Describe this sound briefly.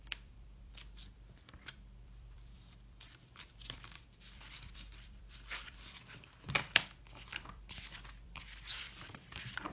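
Paper and sticker sheets being handled.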